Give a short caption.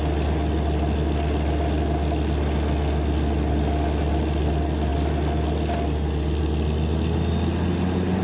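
Borewell drilling rig running steadily under load as the drill rod turns in the bore, a loud heavy engine note.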